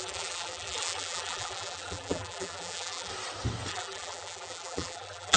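Chopped onions sizzling in hot oil in a stainless steel pot as they fry toward browning, stirred with a wooden spoon. The spoon knocks against the pot a few times, loudest near the end.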